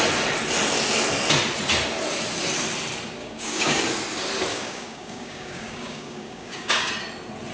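Ceramic floor tile being scraped and broken off a concrete slab, with shards clattering and grinding, swelling and fading, and a sharp crack about seven seconds in.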